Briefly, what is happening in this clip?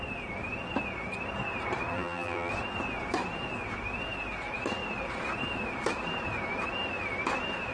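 Tennis rally.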